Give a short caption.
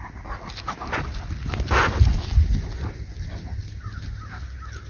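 Two dogs play-fighting on grass.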